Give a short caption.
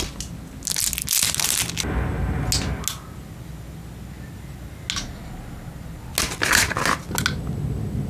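Unboxing: a cardboard box and its packaging handled and opened, with tearing, plastic wrap crinkling, and knocks as pieces are set down on a table. The handling is dense and irregular for most of the time.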